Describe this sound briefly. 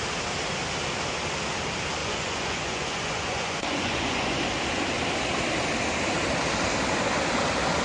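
Mountain stream and small waterfalls rushing over boulders: a steady hiss of water.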